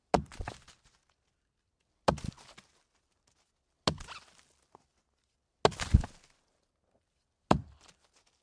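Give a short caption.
A wooden log being chopped.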